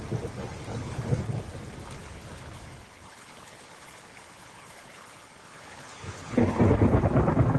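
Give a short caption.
Thunder rumbling over steady rain.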